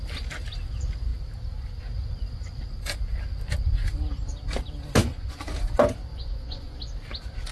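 Two sharp knocks of wood on wood, a little under a second apart, from firewood being handled, over scattered bird chirps and a faint steady high whine.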